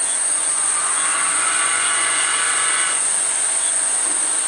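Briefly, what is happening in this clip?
Insects in the grass trilling steadily at a high pitch, with a few faint bird chirps.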